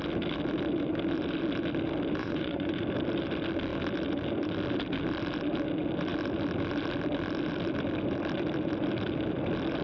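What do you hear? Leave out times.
Steady rush of wind and road noise from a bicycle riding at about 25 to 33 km/h, picked up by a bike-mounted camera's microphone.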